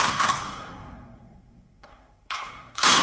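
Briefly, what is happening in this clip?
Clicking and rattling of tools and parts being handled, in two bursts with a short quiet stretch between.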